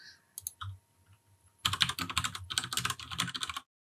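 Typing on a computer keyboard: two or three isolated key clicks, then a quick run of keystrokes lasting about two seconds as a short terminal command is typed.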